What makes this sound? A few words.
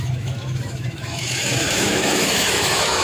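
motorbike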